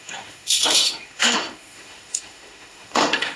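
Perforated steel ladle knocking and scraping against a steel kadai as fried vadais are lifted out of the hot oil: five or so sharp metallic clinks and scrapes, with a longer scrape about a second in.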